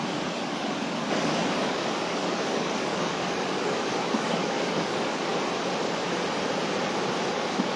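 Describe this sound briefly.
Steady rush of stream water cascading over rocks and a stone weir.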